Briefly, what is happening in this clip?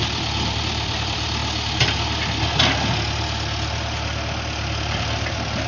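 JCB 3DX backhoe loader's diesel engine running steadily while the backhoe arm works.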